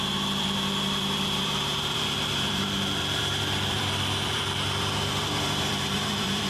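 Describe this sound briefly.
A petrol generator engine running steadily, mixed with the steady high whine of a Harbor Freight dual-action polisher buffing car paint.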